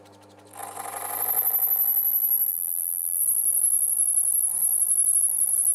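Metal lathe turning a metal ball while a grooving tool cuts a groove into it. About half a second in, the tool bites and a loud, steady, high-pitched cutting whine rises over the lathe's low hum.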